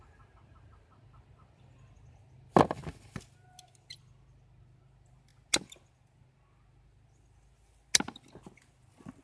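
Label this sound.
knife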